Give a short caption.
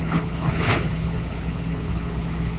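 Kobelco hydraulic excavator's diesel engine running steadily under working load. Scattered knocks and scrapes come from its bucket digging rock and soil.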